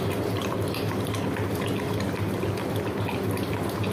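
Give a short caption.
A Labrador licking and lapping yogurt out of a small plastic cup: faint, irregular wet clicks and smacks of tongue and mouth, over a steady low hum.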